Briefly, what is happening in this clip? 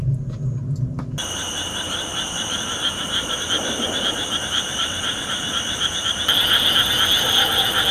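Chopsticks clicking and chewing.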